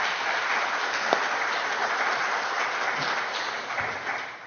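Audience applauding, a steady patter of many hands that dies away near the end.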